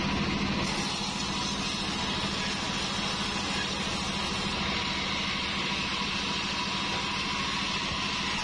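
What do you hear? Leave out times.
Sawmill band saw running and ripping through a log slab: a steady machine drone with a constant whine, and a high hiss from the blade in the wood that switches on and off several times as the log is pushed through.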